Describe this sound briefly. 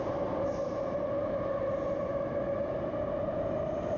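MTR Kwun Tong Line electric train departing an underground platform. Its traction motors whine in several tones that rise slowly in pitch as it accelerates away into the tunnel, over the steady rumble of the wheels.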